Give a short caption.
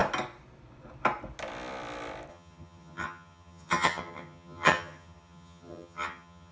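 A steel wrench clinking and clanking irregularly against the hex nuts on threaded tensioning rods as they are turned to stretch the stator's wire loops.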